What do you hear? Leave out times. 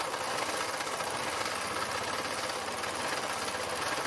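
Domestic sewing machine running steadily at speed during free machine embroidery, its needle stitching rapidly up and down through layered fabric scraps under a free-motion foot.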